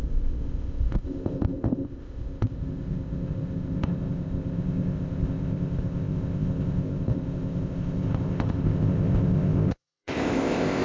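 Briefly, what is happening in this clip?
Steady rumble of a jet airliner's engines and rushing air, heard inside the cabin while climbing after takeoff.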